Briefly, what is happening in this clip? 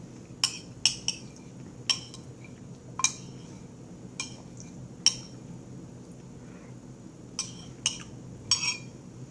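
Metal spoon clinking and scraping against a plate while scooping up baked beans.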